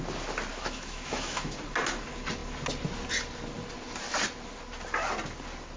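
Footsteps and the rustle and scrape of jackets and backpacks as several people walk close together, with irregular crunches and scuffs about a second apart, over a faint steady whine.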